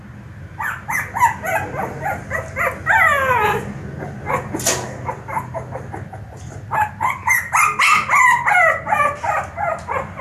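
Shih Tzu puppy yipping and whining in quick runs of short high cries. The first run ends in a falling whine. After a single sharp click, a longer run of yips grows loudest partway through, then fades.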